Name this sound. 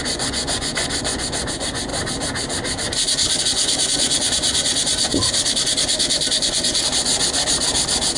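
sanding sponge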